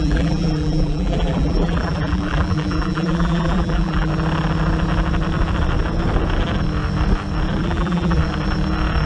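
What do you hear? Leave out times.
TBS Discovery quadcopter's four SunnySky X2212 980KV brushless motors spinning APC 10x5.5 propellers in flight, heard from its onboard camera. A steady buzzing hum rises and dips in pitch with throttle changes, with a thin high whine above it and a rush of air noise.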